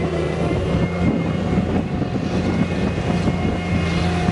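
Diesel engine of a tracked drainage plow running steadily, with a rough, uneven noise over its drone.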